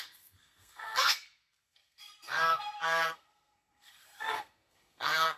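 Brown Chinese geese honking: about seven loud, short honks at uneven intervals, some in quick pairs.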